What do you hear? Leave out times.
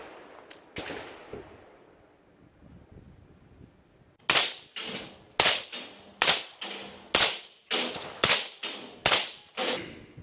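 Gunshots at a shooting range. There are two single shots early on.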